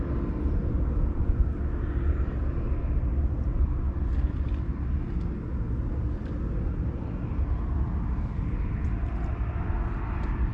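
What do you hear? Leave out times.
Wind buffeting the camera microphone.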